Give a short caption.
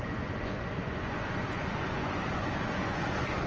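Road traffic at a city intersection.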